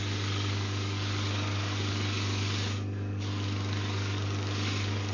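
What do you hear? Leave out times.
Electric bench motor running a spinning wire wheel with a steady hum.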